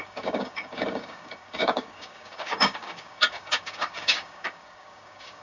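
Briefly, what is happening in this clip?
Sped-up (4x) sounds of hand work on a wooden bench: a quick, irregular run of small knocks, taps and rubs of wood and pencil as the assembled bench is marked and handled.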